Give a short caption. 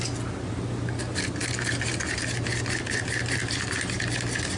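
Acrylic paint being stirred with a stick in a small plastic cup.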